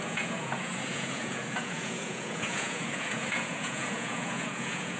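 Fried rice sizzling on a hibachi steel griddle while a metal spatula scrapes through it, with a sharp tap of the spatula on the plate every second or two.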